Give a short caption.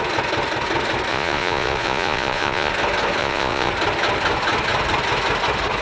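Zetor tractor fitted with a Vladimirets two-cylinder air-cooled diesel engine, running steadily with an even low beat of firing strokes.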